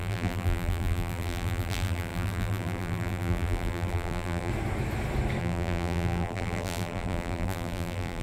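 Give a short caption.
A Rosenbauer fire truck's diesel engine idling: a steady low rumble.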